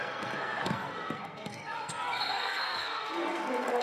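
Gym sounds of a basketball game: a basketball bouncing on the hardwood and voices of the crowd in the stands, with a referee's whistle blowing briefly, high and thin, about two seconds in.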